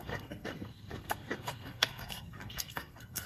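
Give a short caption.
Close-up eating sounds: wide rice noodles in chili oil being slurped and chewed, with many short wet smacks and clicks of the mouth.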